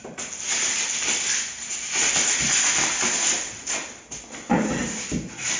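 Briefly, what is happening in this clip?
Hand tool scraping old expanding polyurethane foam off the edge of a window opening: a rough, sustained scraping, broken by several sharp knocks against the frame and sill.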